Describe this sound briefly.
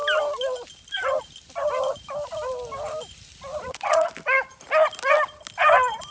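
A pack of beagles baying and yelping together while running a rabbit's scent trail, several dogs giving voice at once and breaking off briefly a few times.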